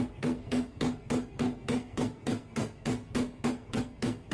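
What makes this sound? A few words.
power hammer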